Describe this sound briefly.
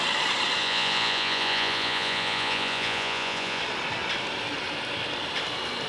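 Radio-controlled model tractors driving, a steady mechanical whir of their motors and gear drives.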